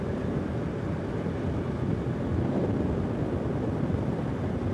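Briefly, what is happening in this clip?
Yamaha YBR single-cylinder motorcycle engine running steadily at cruising speed. Strong wind rushes over the rider's microphone, which the rider says is very strong here.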